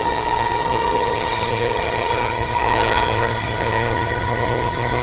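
Class 319 electric multiple unit (319012) heard from inside its motor car while running: the steady whine of its traction motors and gearing at a constant pitch over the rumble of the wheels on the track. The noise swells briefly a little past halfway.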